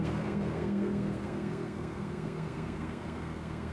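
A steady low hum with a faint hiss: background room noise.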